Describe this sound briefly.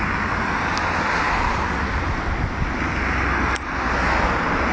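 Boat engine running steadily under a loud, even rush of wind and water.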